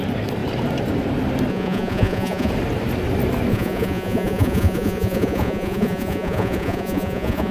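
Steady low rumble and hubbub of a busy airport terminal hall, with faint indistinct voices and a few light clicks.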